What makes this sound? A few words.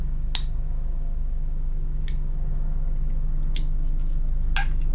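hex driver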